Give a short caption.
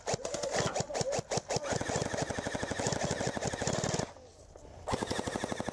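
Electric gel blaster firing on full auto in repeated bursts, a rapid clatter of shots broken by short pauses.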